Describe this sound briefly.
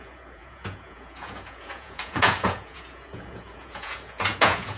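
Set chocolate bark being snapped into pieces by hand on a parchment-lined baking tray.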